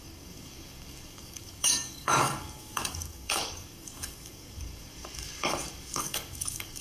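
Metal spoon stirring a fuller's earth and water paste in a stainless-steel bowl: soft scraping with a string of sharp clinks against the bowl's side, some ringing briefly.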